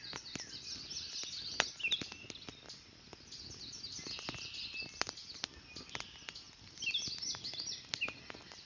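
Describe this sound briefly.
Campfire crackling in irregular sharp pops, with small birds chirping and calling throughout.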